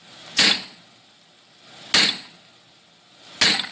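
Three heavy hammer blows on a handled set tool held against red-hot steel on the anvil, forging a hammer eye drift. They come about a second and a half apart, each a sharp clang with a brief high metallic ring.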